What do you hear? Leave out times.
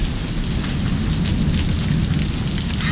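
Hailstorm: a steady hiss of falling hail and rain.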